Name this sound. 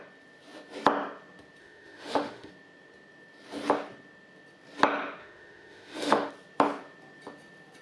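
kitchen knife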